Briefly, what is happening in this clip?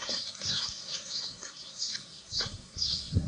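Small birds chirping in short high calls, scattered through the background.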